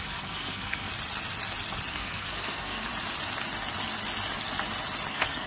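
Cubed potatoes and onions frying in oil in a pan: a steady sizzle, with a brief crackle about five seconds in.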